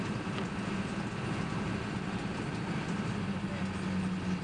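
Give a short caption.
Vehicle engine running with a steady low hum and an even rushing noise, heard from inside the cab while driving on a snow-covered road.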